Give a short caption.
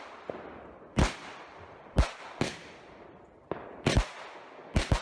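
Backyard consumer aerial fireworks going off.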